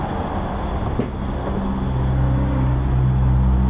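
Steady low mechanical hum of running machinery, growing fuller and louder about two seconds in, with a single sharp click a little over a second in.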